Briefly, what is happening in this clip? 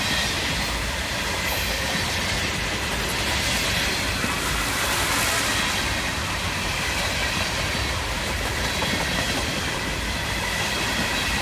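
Freight cars rolling past at speed: a steady rumble of steel wheels on rail with clickety-clack over the rail joints, and a thin high wheel squeal running under it.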